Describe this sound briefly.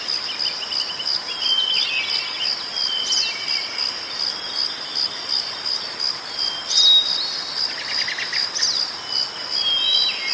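Insects chirping in a steady, high, evenly pulsing trill.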